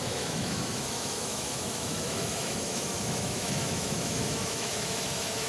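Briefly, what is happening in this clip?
Hubsan H501M quadcopter's brushless motors and propellers buzzing steadily in flight, over a low rushing noise.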